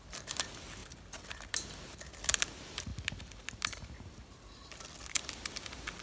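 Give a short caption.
Cockatiel eating popped popcorn from a stainless-steel bowl: irregular sharp crunches and beak clicks, sometimes several in quick succession.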